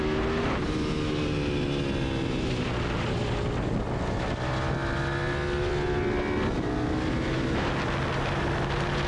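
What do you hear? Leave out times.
Onboard sound of a racing pitbike's small engine being ridden hard, its pitch climbing in steps through the gears and falling away several times as the rider shuts off for corners, with wind rushing over the microphone.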